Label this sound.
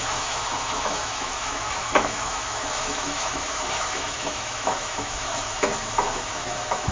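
frying food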